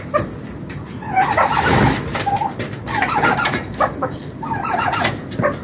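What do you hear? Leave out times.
Chickens clucking, with short calls coming in repeated clusters.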